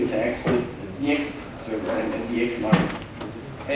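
A man speaking, with two sharp knocks or clacks, one less than a second in and a louder one about three seconds in.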